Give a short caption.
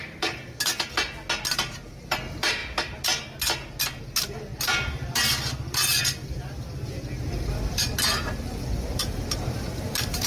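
Two steel spatulas chopping and scraping chicken pieces on a large flat iron tawa, giving fast runs of sharp metal clacks in bursts, over the sizzle of frying.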